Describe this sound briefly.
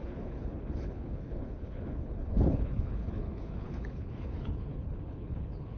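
Wind buffeting the microphone in a steady low rumble.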